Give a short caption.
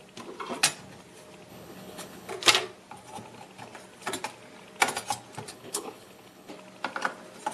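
A plastic speedometer and instrument cluster being taken apart by hand with a screwdriver: irregular clicks, taps and rattles of screws and plastic parts.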